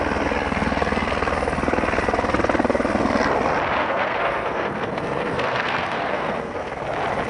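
Firefighting helicopter flying low overhead, its main rotor beating steadily with the engine running.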